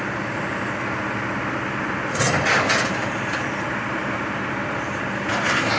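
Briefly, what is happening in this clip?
Kobelco SK200 excavator's diesel engine running as the machine crawls on a steel lowbed trailer deck, its steel tracks clanking and knocking against the deck.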